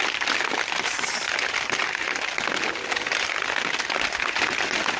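Scattered, irregular light ticks and crackles from the tent's plastic sheeting, several a second over a faint hiss.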